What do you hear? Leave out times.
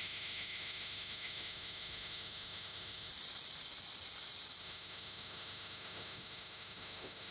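Lords Xtra Hotel King commercial blender running at a steady speed, grinding turmeric pieces to powder in its small stainless steel jar: a steady, high-pitched whine over a loud hiss.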